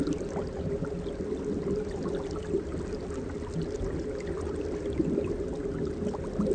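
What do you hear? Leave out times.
Steady low water-and-air noise from running aquarium sponge filters and air pumps, with faint scattered ticks of bubbles.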